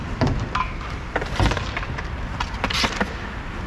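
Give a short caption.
Roller hockey play: inline skate wheels rolling on the rink surface.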